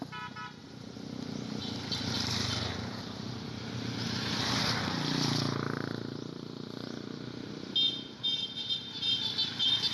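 Motorcycles riding past one after another, their engine noise swelling and fading as each goes by. Horns beep in quick repeated toots about half a second in and again from about seven and a half seconds in.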